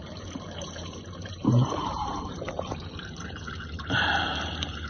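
Engine oil dripping into a drain pan, faint and intermittent. About two seconds in there is a short grunt of effort, and about four seconds in a brief hiss.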